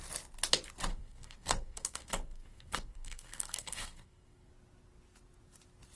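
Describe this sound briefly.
Clear slime mixed with makeup and glitter being stretched, folded and pressed by hand, crackling and popping in quick runs.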